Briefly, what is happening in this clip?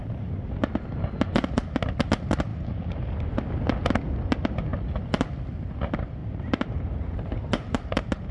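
Fireworks display: many sharp bangs and crackles from bursting shells in quick succession, over a steady low rumble.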